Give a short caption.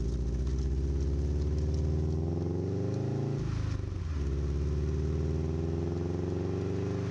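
Subaru WRX hatchback's turbocharged flat-four heard at the exhaust tips under light-load cold acceleration.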